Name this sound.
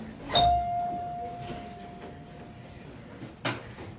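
bell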